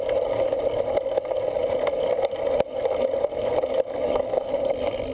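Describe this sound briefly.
Steady rushing noise of a bicycle being ridden hard off-road: wind and tyre noise that holds at a constant level throughout.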